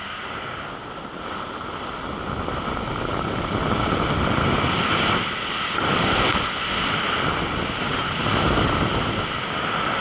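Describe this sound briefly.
Skis hissing and swishing through powder snow during a run of turns, with wind rushing over the microphone.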